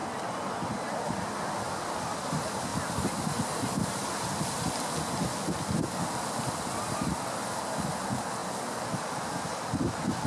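Wind buffeting the microphone in uneven low rumbles over a steady outdoor hiss, with stronger bumps about three and a half and five and a half seconds in.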